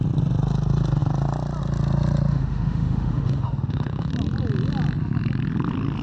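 Off-road enduro motorcycle engine running steadily, heard from a helmet-mounted camera close to the rider.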